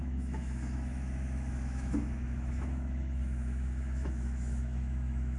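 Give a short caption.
Hyundai 55-7A mini excavator digging: its diesel engine runs steadily while the hydraulic tone comes and goes as the boom and bucket move. A handful of sharp knocks and clinks.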